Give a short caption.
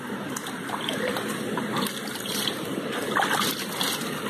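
Shallow forest stream running over leaves and stones, with scattered splashes and sloshes in the water; a cluster of louder splashes comes late on.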